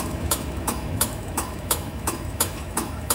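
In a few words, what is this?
hazard flasher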